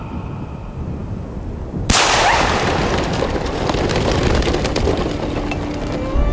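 A single gunshot from the hunter's gun about one and a half seconds in, a sharp crack followed by a long echoing tail. This is the shot fired at the wolf driven into the ambush.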